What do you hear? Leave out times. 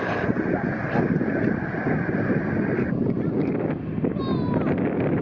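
Jet engines of a Ryanair Boeing 737 airliner running as it lands, a steady noisy rush with wind on the microphone.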